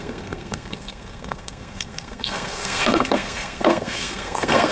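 Handling noises as a wooden-handled folding knife is opened and laid on a wooden cutting board. Light clicks come first, then louder rustling with a couple of sharp knocks from about three seconds in.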